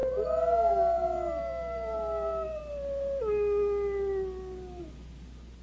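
A chorus of animal howls: several long, overlapping howls, each held and sliding slowly downward in pitch, with a fresh set starting about three and a half seconds in, fading out at the end.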